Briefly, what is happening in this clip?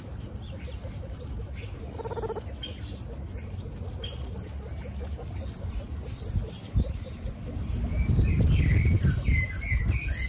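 Guinea pigs chewing carrot ribbons: a steady run of quick, crisp little crunching bites.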